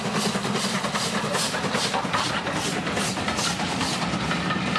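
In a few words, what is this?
steam locomotive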